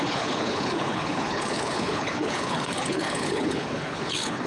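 Steady wind and water noise on an open fishing boat, with a brief click about four seconds in.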